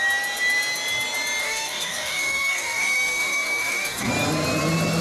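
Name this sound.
helicopter engine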